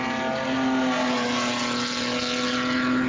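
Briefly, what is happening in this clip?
Race car engines running on a circuit, with cars coming round and past.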